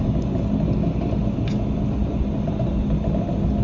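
Steady low hum, with a few faint clicks of a metal spoon against a steel saucepan as an egg is lowered into the hot water.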